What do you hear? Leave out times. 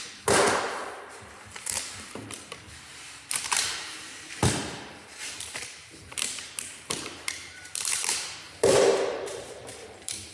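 Partly filled plastic water bottles being flipped and landing on a wooden tabletop.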